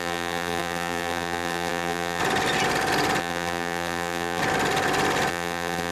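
Steady rapid mechanical clatter of a running film projector, with a constant whine under the fast ticking.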